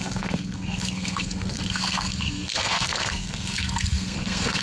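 Hands sloshing and splashing in shallow muddy water while groping for catfish, with short splashy bursts about three seconds in and again near the end. A steady low hum runs underneath.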